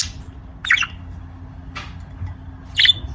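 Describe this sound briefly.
Budgerigar chirping and squawking in short, sharp calls scattered at irregular intervals.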